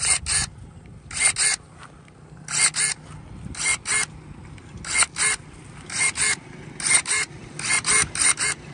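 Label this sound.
electric pruning shears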